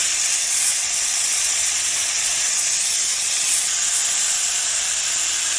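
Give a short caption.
Steel blade of a pair of tailor's shears being resurfaced with an abrasive: a steady, loud, high sanding hiss.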